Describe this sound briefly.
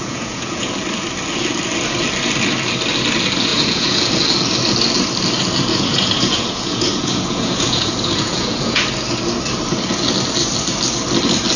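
Chocolate sizzling and crackling as it burns under a red-hot metal ball.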